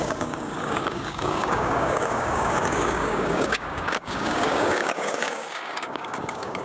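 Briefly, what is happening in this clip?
Skateboard wheels rolling on a concrete bank, a steady rumbling roll broken by several sharp clacks of the board popping and landing.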